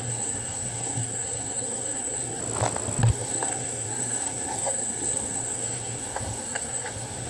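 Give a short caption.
Insects trilling with a steady high-pitched tone, with scattered footsteps knocking on a hard surface.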